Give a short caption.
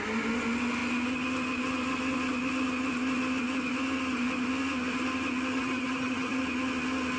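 Geepas electric stand mixer kneading atta dough in its steel bowl, its motor whining.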